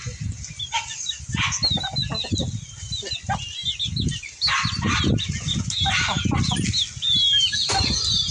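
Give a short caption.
Domestic chickens clucking near the microphone.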